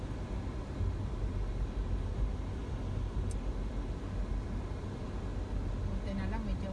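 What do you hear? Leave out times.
Steady low rumble of a car's tyres and engine heard from inside the cabin while driving, with a few brief, quiet voices.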